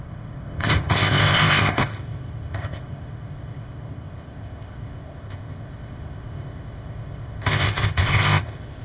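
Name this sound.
welder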